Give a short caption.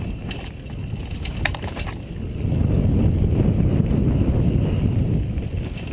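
Wind buffeting the microphone of a helmet-mounted camera on a downhill mountain bike, mixed with tyre rumble on the dirt trail.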